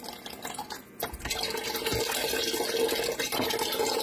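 Beef broth pouring from a carton into a stainless steel pot of liquid: a steady splashing pour that starts about a second in and runs on evenly.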